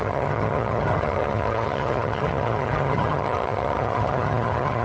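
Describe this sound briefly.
C-130J Hercules' four Rolls-Royce AE 2100 turboprop engines and six-bladed propellers running at taxi power, a steady propeller drone with a low hum.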